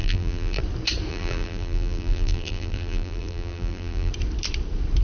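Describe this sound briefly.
Scattered light clicks and clinks of metal rope-climbing hardware (ascender, pulley, carabiners) being handled on the climbing rope, over a steady low rumble.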